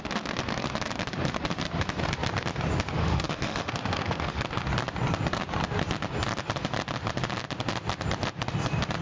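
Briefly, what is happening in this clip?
Fireworks finale.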